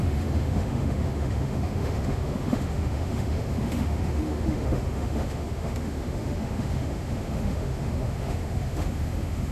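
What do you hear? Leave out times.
Lillafüred State Forest Railway narrow-gauge train running, a steady low rumble of the wheels on the track.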